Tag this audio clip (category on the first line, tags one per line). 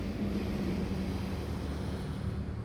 Sound effects > Vehicles
engine
vehicle
bus